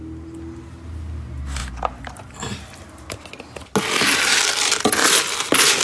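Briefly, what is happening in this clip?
A metal spoon scooping dry dog kibble in a plastic storage tub, the pellets rattling and scraping.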